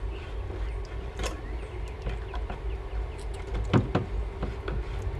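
Small metallic clicks and two knocks just after three and a half seconds in, from hand-work on an automatic greenhouse vent opener mounted on a plywood wall. Faint bird chirps and a low steady rumble run underneath.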